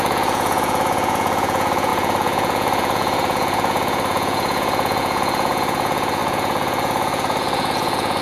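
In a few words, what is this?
hand tractor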